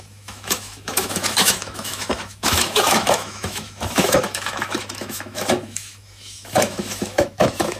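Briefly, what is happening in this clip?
Hands handling the packaging and accessories: irregular rustling, scratching and small clicks of cardboard, plastic and cable.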